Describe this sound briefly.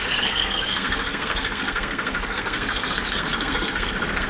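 Several birds chirping and calling in short, repeated notes over a steady background noise.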